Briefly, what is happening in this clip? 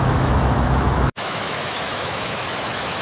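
Hurricane wind and driving rain: a loud, steady rush of noise with heavy low rumble from wind buffeting the microphone.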